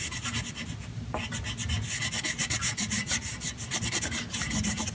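Watercolour crayon scribbling back and forth on paper: quick, repeated, faint scratchy strokes as a small area is coloured in pink.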